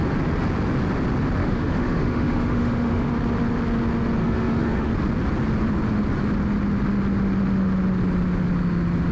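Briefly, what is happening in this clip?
Loud, steady wind rush over a helmet microphone at speed on a Kawasaki Ninja H2. Under it the supercharged inline-four's note falls slowly as the bike slows in sixth gear.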